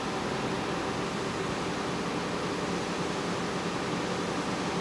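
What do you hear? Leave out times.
Steady machinery drone of a high-speed web offset press running, an even rushing noise with a faint constant hum that holds level throughout.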